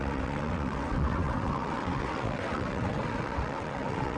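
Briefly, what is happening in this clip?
Street traffic heard from a moving bicycle, with wind noise on the microphone.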